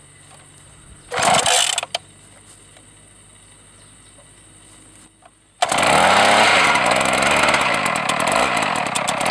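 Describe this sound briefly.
Two-stroke petrol percussion drilling rig being started.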